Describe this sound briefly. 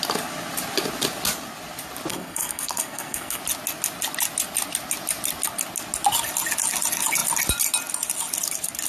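Fork beating three raw eggs in a ceramic plate: the tines click rapidly and steadily against the dish as the eggs are whisked.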